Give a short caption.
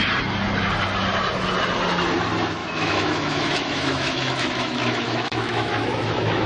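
Aircraft engines droning steadily as a formation of two P-51 Mustangs and an F-22 Raptor flies past. The low, even engine tones of the Mustangs' piston engines are mixed with the rushing noise of the jet.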